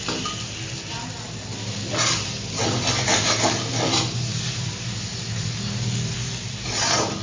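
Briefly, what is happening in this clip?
Flat metal spatula scraping and stirring fried chunks of elephant foot yam around a kadhai, over a steady light sizzle of hot oil.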